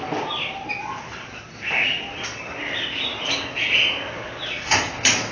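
Caged songbirds in an aviary chirping, with wings fluttering. Two sharp clicks come close together about four and a half seconds in.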